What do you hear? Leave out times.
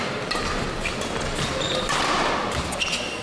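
Badminton rally.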